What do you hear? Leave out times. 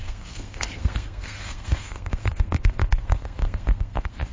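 Close-miked ASMR tapping and scratching: fingertips tapping, clicking and rubbing on a hard object held up to the microphone.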